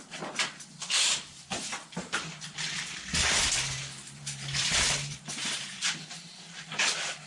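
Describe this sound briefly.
Irregular metallic clicks, knocks and rattles of a bicycle being handled in a workshop repair stand.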